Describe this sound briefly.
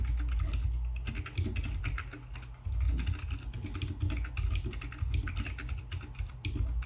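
Fast, continuous typing on a Jorne split ergonomic mechanical keyboard fitted with silent tactile switches (Boba U4 stems in Nightwalker Solaris housings, unlubed) under SA-profile keycaps, in a 3D-printed case.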